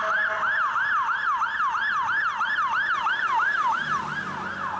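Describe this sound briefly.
Fire engine sirens on a fast yelp, several overlapping.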